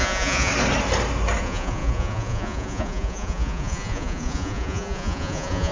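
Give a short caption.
City street traffic with a heavy vehicle passing.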